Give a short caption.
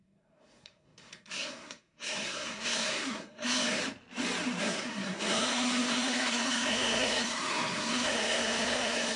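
Cordless drill boring into a solid-wood chair leg, likely for a dowel. It gives a few short trigger bursts.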